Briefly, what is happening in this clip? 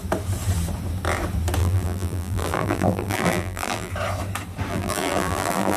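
Small plastic toy pieces and packaging handled by hand: scattered clicks and taps.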